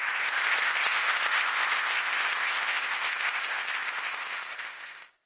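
Large theatre audience applauding, a dense even clapping that fades and then cuts off abruptly to silence about four and a half seconds in.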